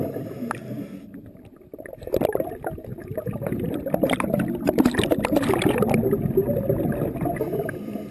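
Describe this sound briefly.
Muffled water noise picked up by a camera held underwater.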